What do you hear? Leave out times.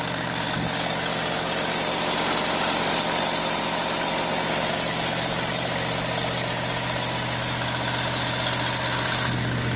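Wisconsin VF4 air-cooled V4 gasoline engine of a Kohler generator plant running steadily at constant speed.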